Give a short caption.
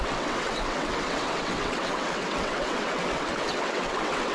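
Steady rush of a river's current running over a shallow, rocky riffle.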